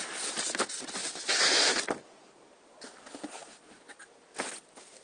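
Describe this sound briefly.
Tissue paper rustling and crinkling as it is handled and unfolded inside a cardboard box, with small clicks of handling.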